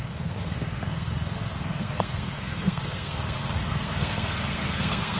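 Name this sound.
ambience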